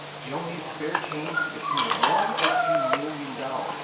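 A soft, indistinct voice with a few sharp clicks of small items being handled.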